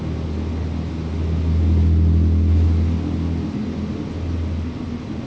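A motor vehicle's engine running past, a low hum that swells to its loudest about one and a half to two and a half seconds in and then fades.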